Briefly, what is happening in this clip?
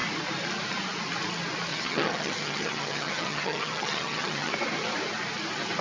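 Steady hiss of water, even throughout.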